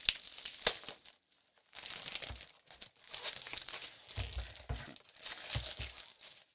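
Packaging around a graded comic slab being torn open and crumpled by hand, rustling and crinkling in repeated bursts with a short pause about one and a half seconds in. A few dull bumps come in the second half.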